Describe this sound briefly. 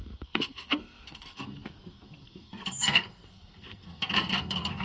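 Irregular clicks, knocks and rustling of straps, buckles and fittings being handled in a jet cockpit as a passenger is strapped in.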